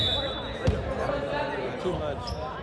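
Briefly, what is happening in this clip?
Balls bouncing on a hardwood gym floor with indistinct players' voices and chatter, echoing in a large gymnasium.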